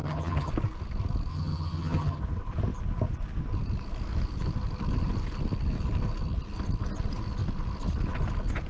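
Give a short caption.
Mountain bike riding down a rocky dirt singletrack: a steady rush of wind on the microphone.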